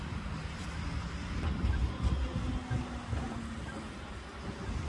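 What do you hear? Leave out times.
City street traffic noise.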